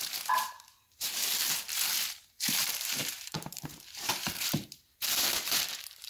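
Clear plastic wrapping crinkling as it is pulled off a cardboard box, in several bursts with short pauses between.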